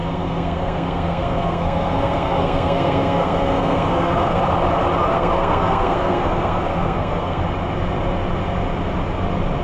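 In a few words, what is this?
car interior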